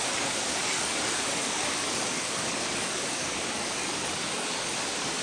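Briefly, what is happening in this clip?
Amicalola Falls waterfall: a steady, loud rush of falling water that stays even throughout.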